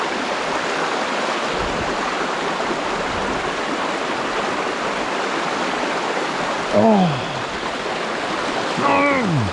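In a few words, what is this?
river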